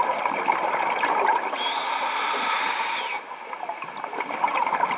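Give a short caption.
Scuba diver breathing through a regulator, heard underwater.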